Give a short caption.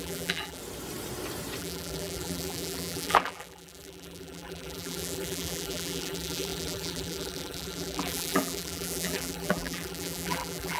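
Pancakes sizzling in a nonstick frying pan, with a plastic spatula scraping and tapping against the pan.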